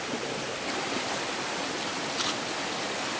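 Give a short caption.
A small shallow stream running over stones, making a steady watery rush.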